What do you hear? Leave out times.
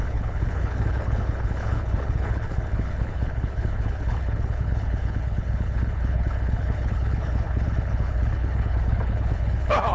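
Harley-Davidson V-twin engine idling in neutral as the motorcycle coasts downhill on a gravel road, under steady wind rumble on a helmet-mounted microphone, along with tyre noise.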